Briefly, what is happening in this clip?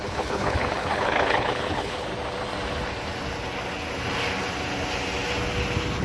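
Air ambulance helicopter flying overhead after takeoff, its rotor beating steadily over a level engine hum.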